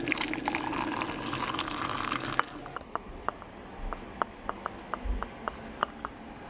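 Just-boiled water poured from an electric kettle into a mug with a tea infuser, a gushing fill for about three seconds; then a run of light, irregular clicks and taps.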